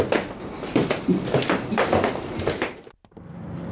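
A quick run of light clinks and knocks of dishes and tableware being handled as a table is cleared. They stop abruptly about three seconds in, and a car's engine and road noise then swells as it approaches.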